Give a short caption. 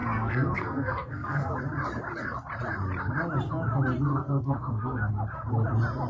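Chukar partridges calling in a continuous run of clucking calls as two birds square up to each other.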